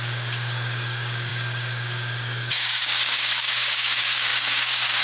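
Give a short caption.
Food sizzling as it fries in a pan, over a steady low hum.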